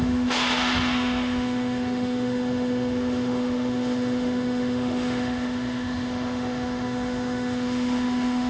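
DM268 pet-treat injection molding machine running with a steady motor hum, with a brief hiss about half a second in.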